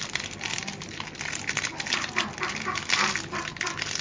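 A foil and plastic chocolate wrapper crinkling as it is folded and twisted shut by hand, in a dense run of small, sharp crackles.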